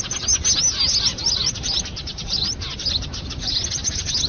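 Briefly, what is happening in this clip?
Dense, high-pitched chirping and rapid trills of small songbirds, almost without pause: a recorded bird-lure (pikat) call meant to draw small birds in.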